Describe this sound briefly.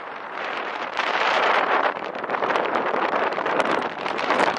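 Airflow rushing over the camera microphone of a paraglider in flight.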